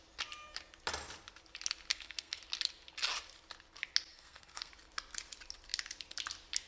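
Irregular crinkling, crackling and clicking of plastic packaging being handled.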